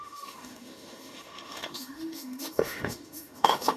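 Frothy activated yeast mixture poured from a small steel bowl onto flour, with a run of clinks and scrapes of the metal bowl against the mixing bowl; the clinks grow more frequent and are loudest about three and a half seconds in.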